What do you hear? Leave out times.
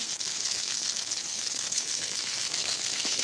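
A Turkish cylindrical hand coffee grinder crushing whole roasted coffee beans as its handle is cranked.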